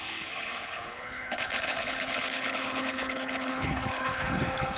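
A model airplane's propeller motor hums steadily as the plane comes in to land. The sound turns suddenly louder and rougher about one and a half seconds in, while the motor hum carries on. A low rumble of wind on the microphone sets in near the end.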